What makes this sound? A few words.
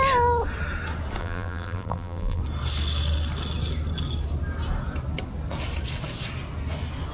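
cat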